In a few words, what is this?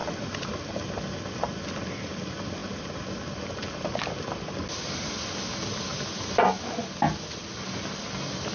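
boiling pot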